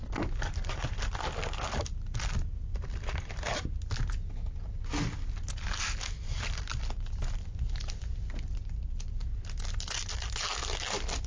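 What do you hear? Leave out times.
Foil-wrapped Bowman baseball card packs being torn open and their wrappers crinkled by hand.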